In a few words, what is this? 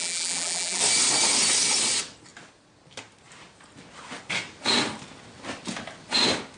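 drill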